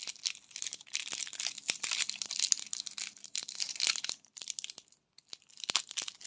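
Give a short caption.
Foil and paper candy wrappers crinkling and crackling in the fingers as a chocolate candy is unwrapped.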